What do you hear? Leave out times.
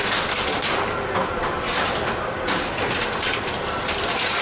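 Aluminium foil crinkling and rustling as it is laid over a roasting pan and pressed down around it, a dense run of crackles and small clicks.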